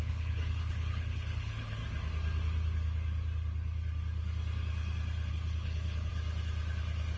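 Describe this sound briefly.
A series of clicks and knocks.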